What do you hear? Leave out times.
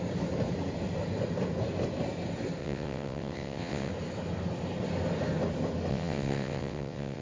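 Empty Canadian Pacific covered hopper grain cars rolling past close by.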